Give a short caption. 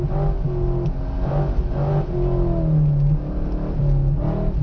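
1999 Chevrolet Corvette's LS1 V8 engine, heard from inside the cabin, pulled hard through an autocross course. The engine note climbs and drops again and again as the driver accelerates between cones and lifts for the turns.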